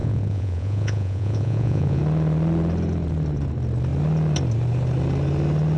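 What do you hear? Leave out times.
Race car engine heard from inside the cabin, pulling away through the gears.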